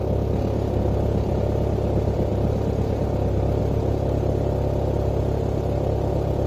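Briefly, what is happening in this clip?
VW Passat B4's 1.9 TDI four-cylinder turbodiesel cold-started at −10 °C with no exhaust system fitted.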